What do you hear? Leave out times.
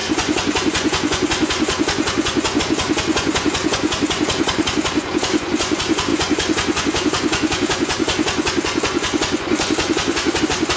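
A Witte stationary gasoline engine from about 1925 running steadily, with a fast, even beat of firing and clatter. The beat falters briefly a few times.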